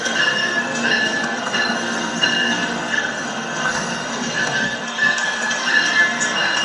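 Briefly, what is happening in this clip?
Motorised LEGO train running on plastic track close by.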